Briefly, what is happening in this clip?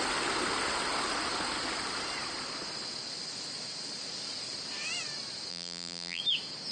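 Evening outdoor nature ambience.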